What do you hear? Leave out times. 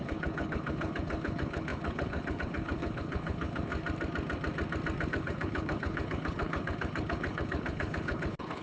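Two-wheel walking tractor's diesel engine running steadily with a fast, even chugging as it pulls a load through flooded paddy mud.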